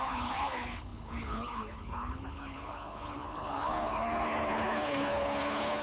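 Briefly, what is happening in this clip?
Competition car engine in a dirt-trial run, revving hard and rising and falling in pitch with each gear change and lift.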